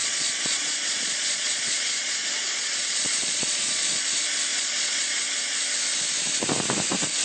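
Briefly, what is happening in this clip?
Angle grinder with a grinding disc working the steel of a knife blade: a steady high motor whine over the hiss of the disc on the metal.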